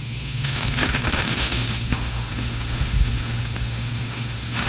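Dry, withered squash stems and leaves rustling and crackling as they are handled, with small scattered crackles, over a faint steady low hum.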